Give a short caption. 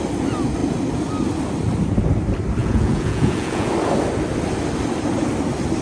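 Sea surf washing onto the beach, with wind rumbling on the microphone in uneven gusts.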